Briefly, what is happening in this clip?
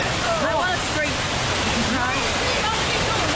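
A rocky creek rushing over stones below a waterfall, a steady wash of water, with many people's voices chattering faintly over it.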